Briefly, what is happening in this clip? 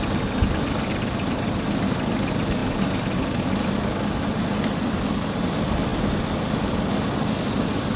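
Small engine driving a homemade bandsaw mill as the blade cuts through a log.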